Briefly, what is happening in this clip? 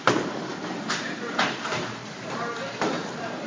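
Bowling alley noise: small bowling balls knocking down onto wooden lanes and pins clattering, a run of sharp knocks scattered throughout, over the chatter and calls of several people.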